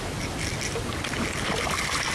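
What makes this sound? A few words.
fish splashing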